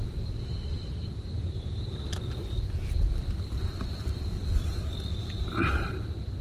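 A night insect trilling steadily in one unbroken high tone, over a low rumble of handling noise. About five and a half seconds in, one short, louder sound stands out.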